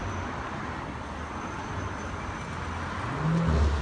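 Road traffic on a busy avenue: a steady rumble and tyre noise of passing cars, swelling briefly near the end as a vehicle goes by close.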